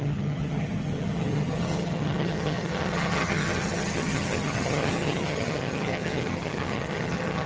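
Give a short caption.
Several small-capacity racing motorcycles revving hard through a corner, their engines overlapping and rising and falling in pitch as riders shift and pass.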